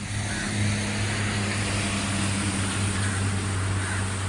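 A steady, unchanging low motor hum with an even rushing noise over it.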